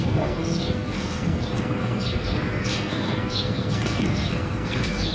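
Small birds chirping over and over, short high falling chirps several times a second, over a faint steady hum.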